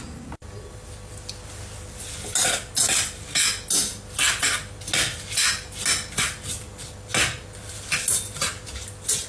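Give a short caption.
A metal spoon clinking and scraping against a stainless steel saucepan while stirring chopped strawberries and sugar.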